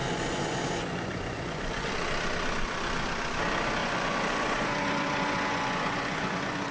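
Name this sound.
tractor engine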